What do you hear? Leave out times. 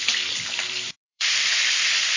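Pieces of fish frying in a pan of hot oil, sizzling and crackling steadily.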